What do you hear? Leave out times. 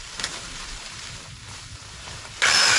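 Small gasoline engine running.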